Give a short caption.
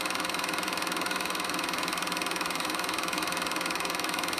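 Film projector running: a steady mechanical whir and rattle that holds the same pitch and level throughout.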